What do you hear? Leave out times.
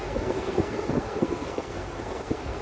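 Steady low rumble of the passenger ship KM Leuser underway, with wind buffeting the microphone and water rushing past the hull.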